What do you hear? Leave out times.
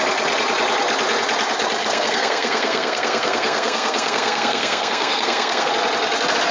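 A few loud separate knocks and clatters.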